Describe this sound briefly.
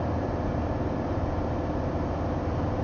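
Calima MXP-780 ultralight's engine and propeller running steadily in level flight, heard from inside the cockpit.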